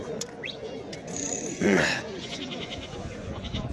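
A goat bleats once, loudly and briefly, about halfway through, over a steady background of men's voices.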